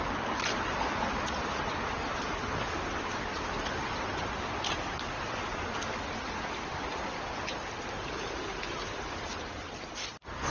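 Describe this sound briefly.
Steady outdoor background noise with scattered light ticks and clicks.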